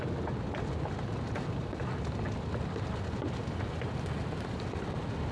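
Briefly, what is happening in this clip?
Small wood fire in a firebox stove crackling, with cardboard burning in it.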